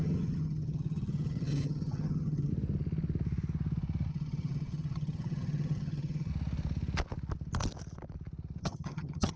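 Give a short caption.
Two-stroke Yamaha YZ250X dirt bike engine running steadily.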